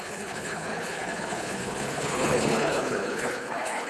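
An engine running steadily as a low hum, swelling a little past the middle and then easing, with faint voices over it.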